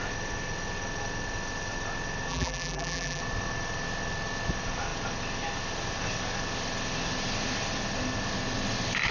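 Steady background hum with a faint, high, steady whine running through it, and a couple of light taps. A brief rustling noise comes near the end.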